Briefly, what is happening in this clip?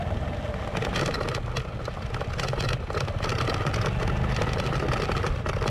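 Motorcycle being ridden, its engine running steadily with wind noise on the bike-mounted camera's microphone.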